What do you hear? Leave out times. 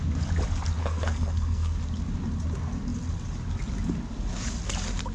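Water sloshing and splashing close by, with scattered small splashes over a steady low rumble.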